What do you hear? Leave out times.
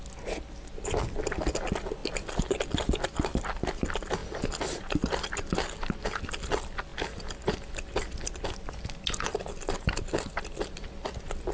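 Close-miked eating sounds: a person chewing mouthfuls of rice mixed with river-snail doenjang stew, wet chewing with many small irregular clicks and crunches and a few sharper clicks.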